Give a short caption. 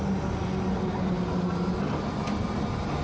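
Construction machinery running steadily at a concrete pour, the hum of the concrete mixer and bucket-hoist machinery.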